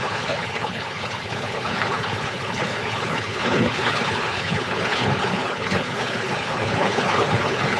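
Water splashing and churning as a herd of buffalo wades through a muddy pool, a continuous wash of sound.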